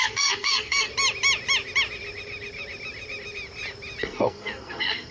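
Southern lapwings (teros) giving rapid, repeated shrill alarm calls, about four or five a second, which stop about one and a half seconds in. Fainter calls come again near the end, followed by a single sharp click.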